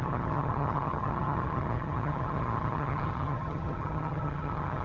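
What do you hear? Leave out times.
Car driving at country-road speed, about 80 km/h easing to the mid-60s, heard from inside the cabin: a steady rumble of engine and tyre noise on the road.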